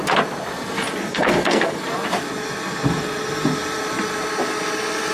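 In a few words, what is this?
drone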